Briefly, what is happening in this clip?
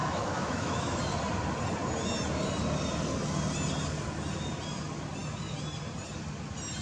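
Engine drone of motor traffic on the road, swelling and fading a few times, with small high chirps over it in the first part.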